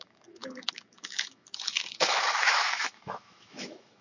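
A handful of empty foil trading-card pack wrappers being crumpled in a hand: short, irregular crackles, with a louder stretch of crinkling lasting about a second just past the middle.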